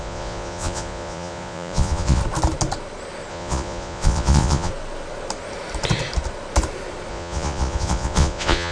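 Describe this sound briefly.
Computer keyboard being typed on in several short bursts of keystrokes.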